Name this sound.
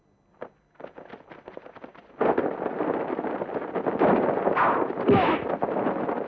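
fight commotion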